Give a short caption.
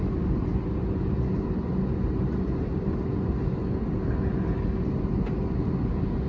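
Cabin noise of an Airbus A321-211 taxiing: a steady rumble from its CFM56 engines at taxi power with a constant hum.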